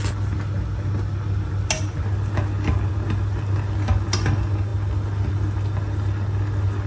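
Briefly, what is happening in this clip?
Instant noodles boiling in a saucepan on a gas burner over a steady low hum. Seasoning packets crinkle as they are handled and emptied into the pot, and a few sharp knocks sound later on.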